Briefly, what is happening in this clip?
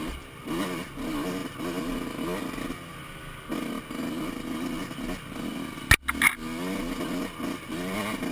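2005 Kawasaki KX125 two-stroke engine with an FMF shorty pipe, revving up and down again and again with the throttle over rough, rocky ground.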